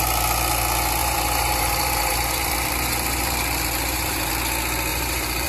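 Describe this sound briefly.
Belarus MTZ-82 tractor's four-cylinder diesel engine running while the tractor pulls a rotary tiller through soil.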